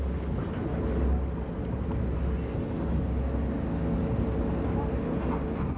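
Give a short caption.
Tour boat's engine running steadily under wind on the microphone and water rushing past the hull.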